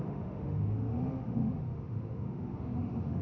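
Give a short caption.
City street traffic.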